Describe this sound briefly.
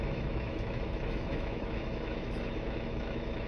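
Volvo B9R coach's six-cylinder diesel engine running under way, heard from inside the passenger cabin with a steady low road rumble.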